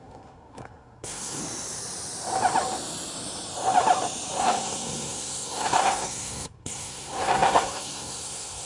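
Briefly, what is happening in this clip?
Graco Magnum ProX17 airless spray gun spraying wood stain: a steady high hiss in long passes.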